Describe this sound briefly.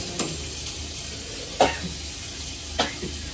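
Food sizzling in a pan as it is stir-fried, a steady frying hiss. Three sharp clicks.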